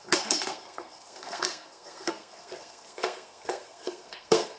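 Plastic frame of a lawn mower grass catcher knocking and clattering as it is handled and fitted: a series of sharp, irregular knocks, the loudest near the end.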